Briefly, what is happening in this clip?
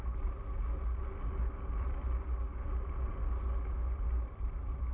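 Mountain bike riding over rough ground, heard through a GoPro's microphone: a steady heavy rumble of wind buffeting and rolling, with many sharp clicks and rattles from the bike scattered throughout.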